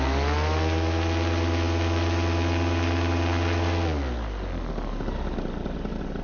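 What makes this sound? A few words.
paramotor engine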